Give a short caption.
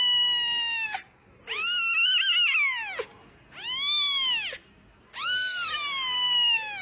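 Young kitten meowing.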